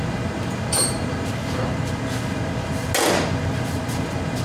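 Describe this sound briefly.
Steady background hum.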